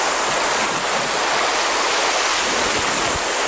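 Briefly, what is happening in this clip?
River rapids rushing over rocks: a steady wash of whitewater, with wind on the microphone.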